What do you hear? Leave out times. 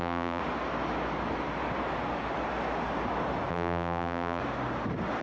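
Class 57 diesel locomotive's EMD two-stroke V12 engine running as it moves slowly round a curve with a Class 455 electric unit in tow. Steady wind rumble on the microphone lies over it throughout.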